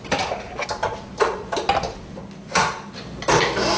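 A handful of separate sharp metal clicks and knocks from the stainless bowl of a KitchenAid Professional 600 stand mixer being handled and fitted into place on the mixer.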